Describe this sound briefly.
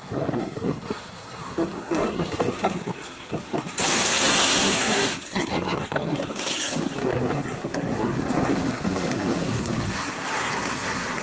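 Heavy truck engine running hard and revving as the truck works through broken river ice, loud and rough with noisy stretches.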